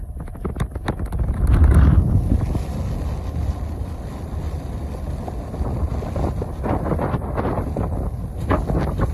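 Wind buffeting the microphone: a loud, steady low rumble with crackles throughout, loudest about one and a half seconds in.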